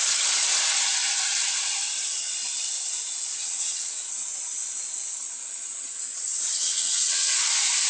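Masala-coated murrel (snakehead) fish slices sizzling as they fry in hot oil in a steel kadai. The steady sizzle eases a little around five and a half seconds in and swells again about six and a half seconds in as another slice goes into the oil.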